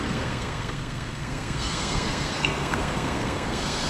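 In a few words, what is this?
bird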